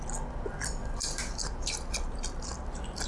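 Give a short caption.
A person chewing Hokkien prawn noodles, with many sharp, irregular wet mouth clicks and smacks.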